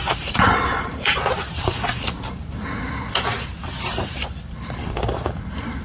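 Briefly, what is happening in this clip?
Pages of a hardcover book being turned and pressed flat by hand: paper rustling and swishing, with a few crisp flicks.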